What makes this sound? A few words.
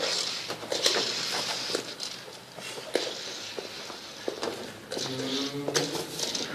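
footsteps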